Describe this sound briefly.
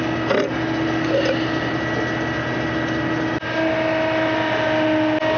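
Engine of a 1970 C50 crane truck running as its crane lifts a post. Its steady hum steps abruptly up or down in pitch several times as the crane is worked.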